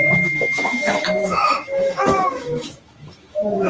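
Indistinct talking with a thin, steady high-pitched tone under it for the first three seconds or so. A short silence follows near the end, then talking resumes.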